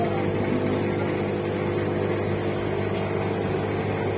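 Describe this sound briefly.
Steady low electric hum with several held tones, unchanging throughout.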